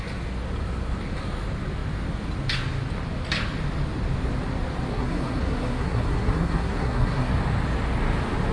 Minquan St., Ruifang Dist., New Taipei City - Small park
In a small park plaza
Sony PCM D50+ Soundman OKM II
Ruifang District, New Taipei City, Taiwan, 5 June